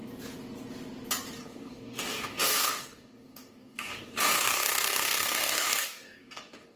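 Impact wrench running in bursts, the longest about a second and a half, tightening the clamps on a new muffler.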